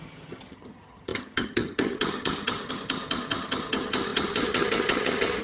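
Rapid, light, even metal taps, about seven a second, driving finishing nails through a nail set into the wooden trim strip that holds a glass pane in a bookcase door.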